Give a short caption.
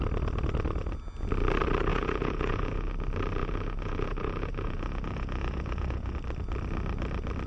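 Diamond DA20-C1's four-cylinder Continental IO-240 engine and propeller running steadily as the aircraft taxis.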